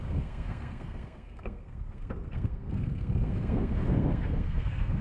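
Wind rushing over an action camera's microphone as an electric mountain bike rolls along a dry dirt singletrack, with tyre rumble and scattered knocks and rattles from the bike over the rough trail. The rushing grows louder about two and a half seconds in.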